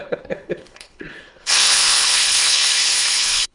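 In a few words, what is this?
power ratchet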